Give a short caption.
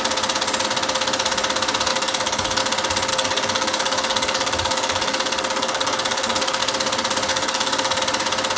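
Cine film projector running: a steady mechanical whir with a constant hum and hiss.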